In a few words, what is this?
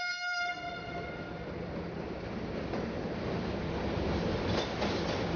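diesel locomotive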